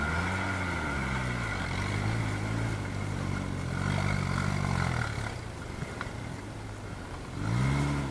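Suzuki Samurai's four-cylinder engine revving up and down in repeated bursts under load as it climbs a steep sandy slope off-road, loudest near the end.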